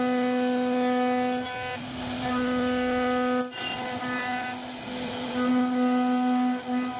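CNC wood-carving router running: a steady pitched whine with a ladder of overtones, dipping or breaking off briefly a few times as it carves.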